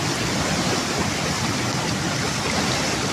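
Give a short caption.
Steady rush of a fast-flowing, swollen river pouring over rocks.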